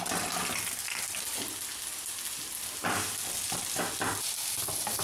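Sliced onions sizzling in hot olive oil in a frying pan, a steady hiss with short scrapes and knocks from stirring and handling.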